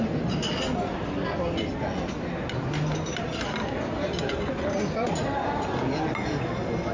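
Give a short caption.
Diners chattering in the background while dishes and cutlery clink irregularly.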